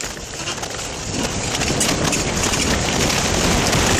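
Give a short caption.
A bicycle ridden fast off-road, heard from a camera carried on the bike: knocks and rattles over bumps.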